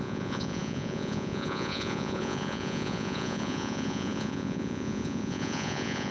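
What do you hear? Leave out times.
Heavy diesel machinery running steadily, an excavator or truck working trucks at a stone quarry.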